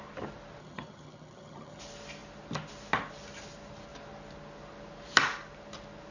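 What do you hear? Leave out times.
Chef's knife slicing zucchini on a plastic cutting board. A few scattered knocks come first.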